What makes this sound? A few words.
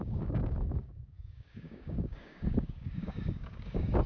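wind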